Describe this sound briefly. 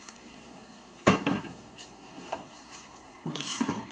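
Water poured into a stainless steel pot of stewing shrimp.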